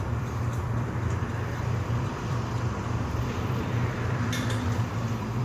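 Hair-cutting scissors snipping through a section of wet hair a few times, short sharp clicks over a steady low hum.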